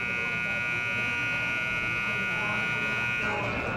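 Ice rink's horn sounding one steady, high buzz for about three seconds, then stopping near the end: the signal that play is about to start.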